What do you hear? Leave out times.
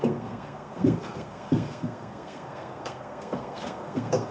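Oval mirror glass being pressed by hand into its frame's recess: a series of soft, irregular taps and clicks as the glass edge knocks and settles into place.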